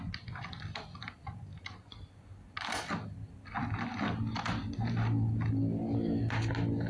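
Clear plastic blister tray being handled: a run of light plastic clicks and rattles as small action-figure parts are picked out of it, with a louder crackle about three seconds in.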